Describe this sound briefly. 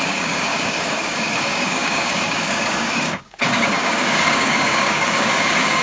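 Dome drive motor of a 3D-printed R2-D2 running, its small pinion turning the printed plastic ring gear to rotate the dome: a steady gear-driven whirr with a faint high whine.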